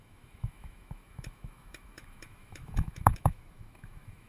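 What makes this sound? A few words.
paintball marker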